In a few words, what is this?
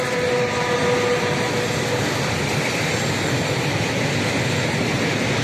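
passenger train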